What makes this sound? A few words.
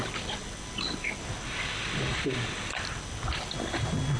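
room tone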